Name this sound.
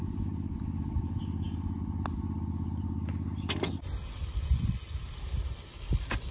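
engine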